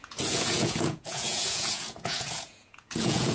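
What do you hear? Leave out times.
Remote-control poop toy's small drive motor whirring as it drives over a wooden tabletop, in short stop-start bursts.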